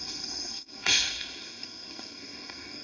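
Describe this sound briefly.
Footsteps crunching irregularly through leaf litter and twigs on a forest floor, over a steady high insect drone.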